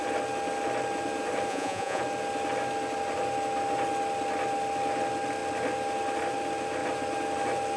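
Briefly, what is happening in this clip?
Small metal lathe running steadily with a whine of several fixed tones while the turning tool takes a light finishing cut along the connecting rod's taper.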